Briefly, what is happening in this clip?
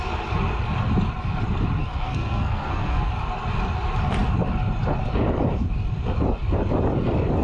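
Wind rushing over the action camera's microphone and road-bike tyres rolling on asphalt at about 30 km/h: a steady, loud rush with occasional short knocks from bumps in the path.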